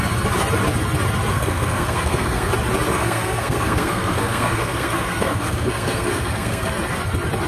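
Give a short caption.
A motor vehicle's engine running steadily while under way, with road and wind noise.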